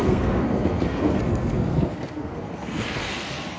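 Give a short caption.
Wind buffeting the microphone over lapping surf at the water's edge.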